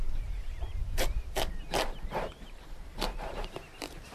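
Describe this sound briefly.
Kitchen knife cutting into a raw pumpkin, making a string of sharp, irregular cracks and crunches as the blade forces through the hard rind. Faint birdsong chirps between them.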